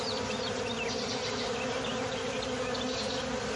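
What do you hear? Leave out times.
Many honeybees buzzing at a nuc box entrance, a steady hum with faint short high chirps over it. The beekeeper takes the commotion for bees fighting over a nuc whose colony had died, or a caught swarm.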